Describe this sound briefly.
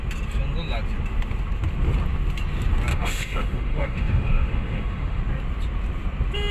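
Steady low rumble of a car driving at speed on a highway, heard from inside the cabin.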